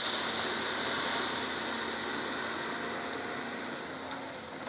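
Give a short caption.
Volvo EC210B excavator's diesel engine running steadily under working load with its hydraulics.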